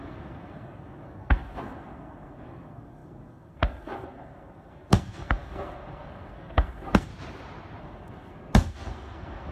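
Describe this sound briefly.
Aerial firework shells bursting in a display.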